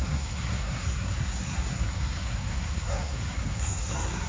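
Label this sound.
leaves rustling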